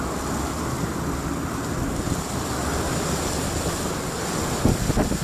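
Wind buffeting the microphone: a steady rushing noise with a few sharper gusts knocking on the mic about five seconds in.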